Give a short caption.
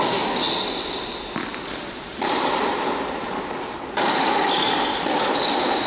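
Tennis rally on an indoor hard court.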